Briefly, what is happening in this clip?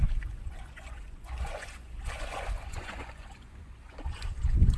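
Hands and bare feet sloshing and squelching in shallow muddy water while feeling for fish.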